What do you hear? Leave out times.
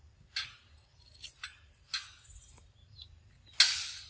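Close rustling and crackling from a young macaque moving and handling things right by the microphone: a few light clicks.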